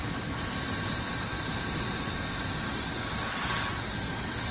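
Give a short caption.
Portable vacuum running steadily with a high motor whine and rushing air through its brush nozzle, the hiss shifting as the nozzle is worked over a fine wire-mesh filter screen.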